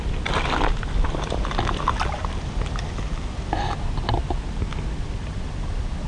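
Crunching and scraping on the loose rock of a lakeshore, then brief water splashing as a bass is held in the shallows and released.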